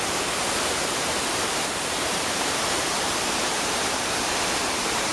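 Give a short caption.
Large waterfall in heavy flow pouring over rock slabs: a loud, steady, even rush of water.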